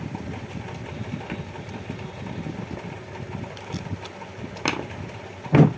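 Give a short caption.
A steady low background rumble, with a few sharp clicks and knocks from a small plastic bulb holder being handled and fitted onto a wire.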